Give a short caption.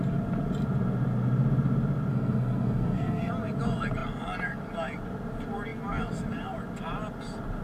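Car driving, heard from inside the cabin.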